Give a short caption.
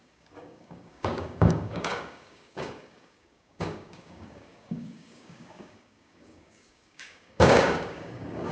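Hard plastic Hardcase drum case being handled and rummaged in: a series of knocks and thuds as its lid and shell are moved.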